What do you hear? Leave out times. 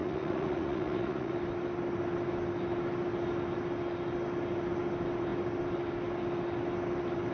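1994 TMC RTS transit bus under way, its Detroit Diesel Series 50 four-cylinder diesel and Allison V731 automatic transmission running with a steady drone and a constant whine.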